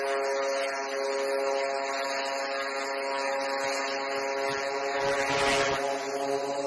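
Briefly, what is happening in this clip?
Several MV-22 Osprey tiltrotors flying low, a steady buzzing drone with an unchanging pitch.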